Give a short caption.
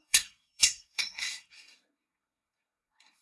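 Hand-hammer blows on red-hot metal being forged into a dundun bell on a small anvil, each strike sharp with a short metallic ring.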